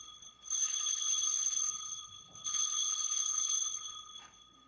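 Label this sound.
altar bell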